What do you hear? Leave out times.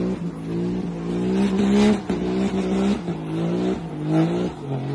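Pickup truck doing a burnout.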